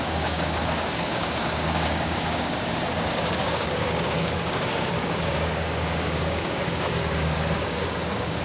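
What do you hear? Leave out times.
Kubota DC-93 rice combine harvester running steadily close by, its engine and threshing machinery working as it cuts and threshes rice.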